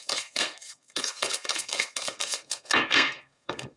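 Tarot cards being shuffled by hand: a quick run of light card slaps and flicks, then a louder rustle with a thud about three seconds in as the deck comes down on the wooden desk.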